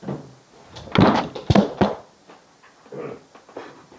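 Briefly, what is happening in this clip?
A few knocks and thumps, as of people moving about and bumping a table and chairs.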